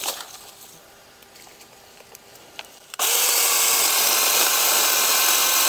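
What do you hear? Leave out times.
Ryobi P5452 8-inch battery-powered mini chainsaw cutting through a sweet gum sapling trunk about three inches thick, running in two long steady spells with a short break between.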